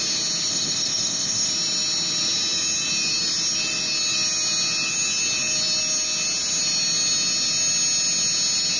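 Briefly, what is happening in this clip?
DENAIR DWW 185 oil-free air compressor running steadily under test: a loud, even machine noise, with a high-pitched whine over a hiss.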